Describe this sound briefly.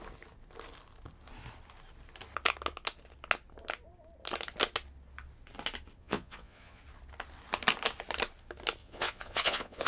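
Thin plastic packaging crinkling and rustling in gloved hands as a laptop-style portable monitor is unwrapped: irregular bursts of sharp crackles with short pauses between them.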